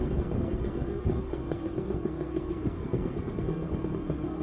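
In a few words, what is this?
motorcycle engine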